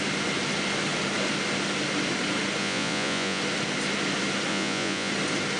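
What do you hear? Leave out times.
Steady airliner cabin noise inside a Boeing 777-200ER taxiing after landing: an even rush of cabin air with a low hum and faint steady whining tones.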